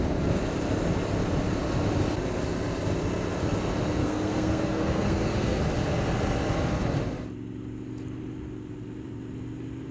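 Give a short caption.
Motorcycle under way, its engine running beneath heavy wind rush on the camera microphone.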